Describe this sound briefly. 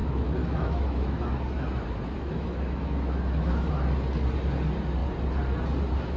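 Mako hyper roller coaster's lift hill in operation as a loaded train is hauled up the chain lift: a steady, loud low rumble.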